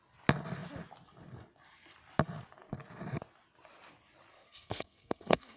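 A series of irregular sharp taps and knocks with faint rustling between them, from a notebook being handled on a tabletop. Four come close together near the end.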